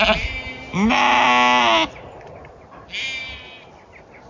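Zwartbles lambs bleating as they wait to be fed: one long, loud bleat about a second in, a shorter, fainter one about three seconds in, and another starting right at the end.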